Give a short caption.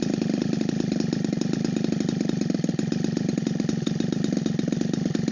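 Evolution 45 gasoline two-stroke model-aircraft engine on a CH CDI ignition, running steadily on a test stand and driving a wooden propeller.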